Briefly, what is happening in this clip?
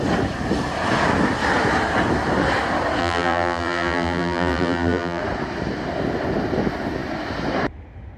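Airbus A320-family airliner rolling out on a wet runway just after touchdown.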